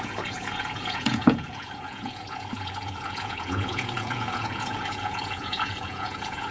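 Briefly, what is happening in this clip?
Water running steadily.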